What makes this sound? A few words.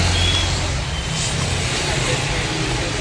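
vehicle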